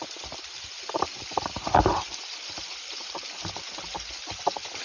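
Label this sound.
stream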